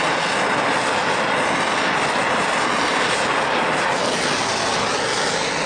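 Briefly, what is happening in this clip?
Handheld propane torch flame burning with a loud, steady rushing hiss as it is played over painted sheet metal to blister the paint.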